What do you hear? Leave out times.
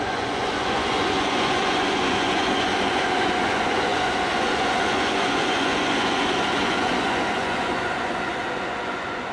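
Electric train passing on a raised track.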